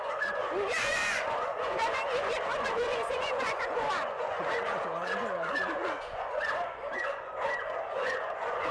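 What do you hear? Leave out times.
Many kennelled dogs barking at once, a loud, continuous din of overlapping calls with no break.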